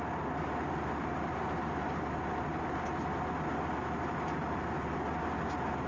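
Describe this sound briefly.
Steady cabin noise of an airliner in flight: engine and airflow rumble heard from inside the passenger cabin, with a constant mid-pitched hum running through it.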